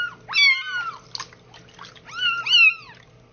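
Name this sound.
kitten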